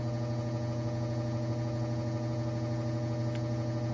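Steady electric hum of a running ventilation fan, a low tone with even overtones that holds level throughout, with one light click about three and a half seconds in.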